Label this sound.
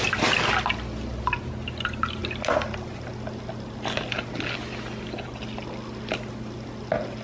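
liquid pouring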